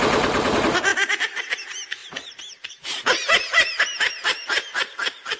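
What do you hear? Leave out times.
Recorded AK-47 automatic gunfire, fake, as a prank.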